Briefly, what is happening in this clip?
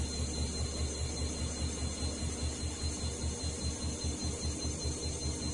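Siemens WD14H420 washer-dryer running, its drum motor winding up into a spin.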